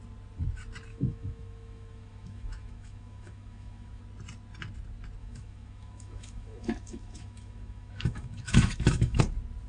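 Light metallic clicks and taps of tweezers and a soldering iron tip working a part out of a circuit board, with a quick run of louder clicks about eight and a half seconds in, over a low steady hum.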